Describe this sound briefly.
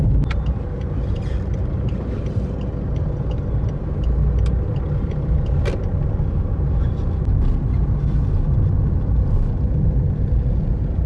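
A car driving slowly, heard from inside the cabin.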